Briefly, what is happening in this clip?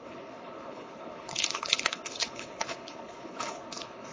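Trading cards and card packs being handled.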